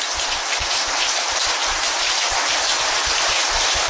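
Rain falling, a steady patter of drops that slowly grows louder: a rain-sound layer opening a lofi track.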